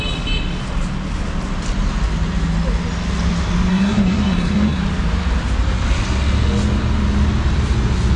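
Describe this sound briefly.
Road traffic on a city street: a steady low rumble of passing vehicles.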